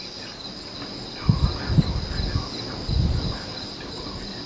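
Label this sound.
insects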